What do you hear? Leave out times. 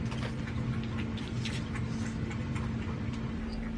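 Dry cat kibble in ceramic bowls: quick, irregular small clicks and crunches as the food is handled and eaten, over a steady low hum.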